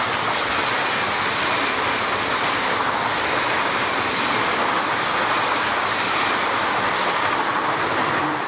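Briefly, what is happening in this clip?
Deutsche Bahn ICE high-speed electric train approaching and passing close by at speed.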